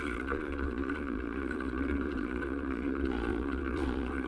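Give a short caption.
A vehicle engine running steadily while it moves slowly along.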